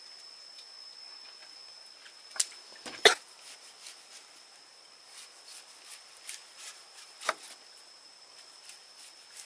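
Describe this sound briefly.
Knife chopping on a wooden cutting board: irregular knocks and taps, some in quick runs, with a few louder chops.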